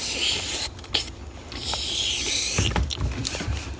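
Cloth rustling and handling noise close to a phone's microphone: hissy rubbing in two stretches, then low bumps and a few sharp clicks in the last second or so.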